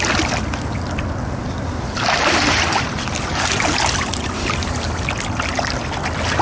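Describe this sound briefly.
Shallow river water sloshing and splashing around a large white sturgeon held by the tail for release.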